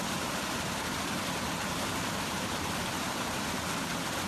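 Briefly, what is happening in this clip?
Mountain stream running steadily: a continuous, even rush of water.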